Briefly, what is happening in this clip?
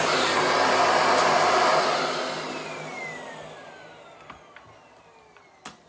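Miele canister vacuum cleaner running.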